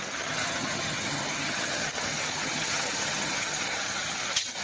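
Shallow stream running over rocks, a steady rush of water. A single sharp click about four and a half seconds in.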